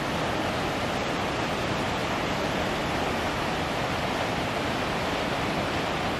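Steady, unbroken rush of the Rhine Falls: heavy white water churning and crashing in the river below the falls.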